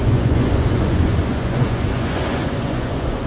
Whitby, UK - high tide ... two hours after ...
high tide ... two hours after ... lavaliers clipped to sandwich box ...
27 December 2018